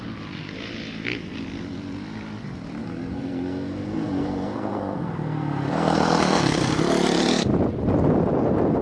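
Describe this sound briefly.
Rally race engines going past at speed, two passes whose pitch rises as each comes near and falls away. There is wind noise on the microphone.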